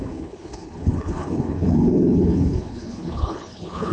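Aircraft passing high overhead: a faint low drone that swells about two seconds in and then fades.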